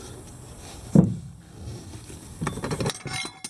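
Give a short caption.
Boat-ramp kit parts being handled in a cardboard shipping box.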